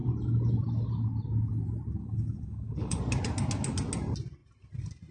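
Ratchet wrench on a 27 mm socket clicking in a quick, even run, about eight clicks a second, starting about three seconds in, as the front hub nut is turned off. A steady low hum sits underneath.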